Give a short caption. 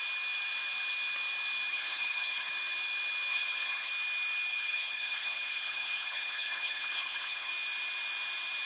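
Small experimental jet engine running steadily: a loud rush of air with a constant high-pitched turbine whine that does not change.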